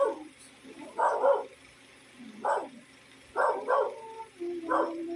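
A dog barking in short bursts, several times, often two barks close together, with one longer drawn-out call about four and a half seconds in.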